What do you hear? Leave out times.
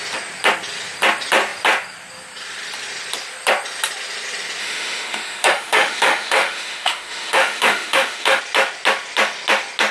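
Hammer tapping small nails through a thin copper post cap into the top of a wooden post. A few scattered taps come first.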